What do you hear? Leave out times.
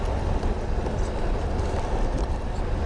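Motorcycle engine running while riding, under a heavy low wind rumble on the helmet-mounted microphone.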